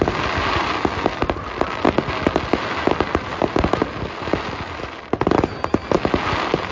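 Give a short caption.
Fireworks display.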